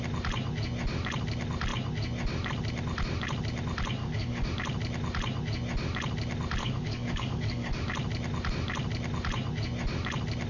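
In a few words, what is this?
chewing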